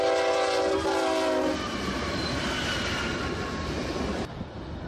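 A train horn sounds a steady chord of several notes for about two seconds. It gives way to the noisy running of a moving train, which thins out about four and a half seconds in.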